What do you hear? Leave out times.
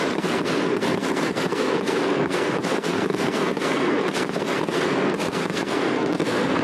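Fireworks display of cakes (multi-shot firework batteries) firing rapid, near-continuous volleys of launches and shell bursts.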